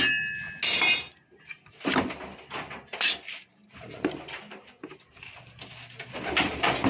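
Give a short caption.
Metal clinks and rattles of a socket wrench and loose metal parts while a drive pulley is unbolted from a washing machine motor.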